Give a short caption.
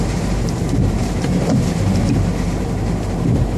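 Windshield wipers sweeping rain off the glass of a stationary car, heard from inside the cabin over the steady hum of the car running.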